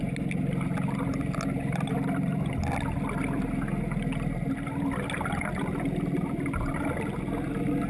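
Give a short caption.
Steady low hum of a boat motor with rushing water, heard through a submerged camera as the bait is trolled. Scattered light clicks.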